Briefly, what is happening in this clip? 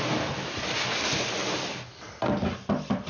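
A cabinet carcass made of board being turned over on a workbench.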